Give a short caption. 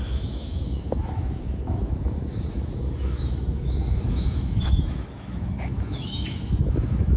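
Outdoor ambience: scattered songbird chirps and calls over a steady low rumble of background noise.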